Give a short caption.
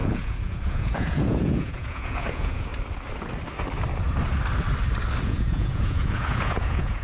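Wind rushing over the microphone of a mountain bike rider at speed, over the rumble of tyres on a loose dirt trail, with irregular knocks and rattles as the bike goes over bumps.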